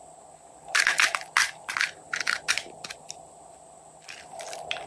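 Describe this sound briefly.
Hard plastic owl-shaped containers being handled.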